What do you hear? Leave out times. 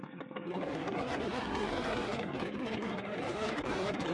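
Strong wind buffeting the microphone over the rush of heavy seas breaking along a bulk carrier's hull.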